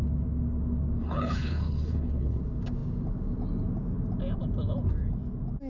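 Steady low rumble of a car heard from inside the cabin, with a brief voice sound rising in pitch about a second in.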